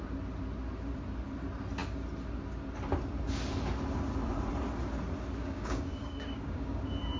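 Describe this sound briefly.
Rubber-tyred Bombardier Innovia APM 300 people-mover train running along its concrete guideway, heard from inside the car: a steady rumble with a constant motor hum and a few sharp knocks.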